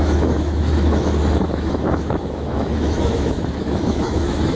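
A fast freight train of covered grain hopper cars passing close by: a steady rumble of steel wheels on the rails, with a couple of sharper knocks about two seconds in.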